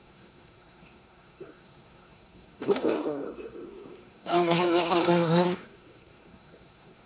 Soundscapes > Nature
The Flies
🎙️ Details: A unique recording of the most annoying flies buzzing captured around an indoor light bulb. This irritating soundscape perfectly captures that maddening buzz we all know and hate - flies relentlessly circling a bright bulb in an endless, nerve-wracking loop.
insects, flies, soundscape, nature, annoying, buzzling, field-recording